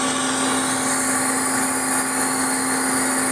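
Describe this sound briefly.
Sany crane's machinery running steadily with its air conditioning on: an even machine hum with a strong constant low tone.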